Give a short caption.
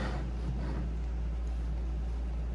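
A steady low hum runs throughout.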